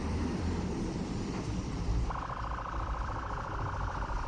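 Fire engine pulling away, its engine running with a deep rumble. About halfway through, a loud, steady buzzing warning tone from the truck comes on and holds.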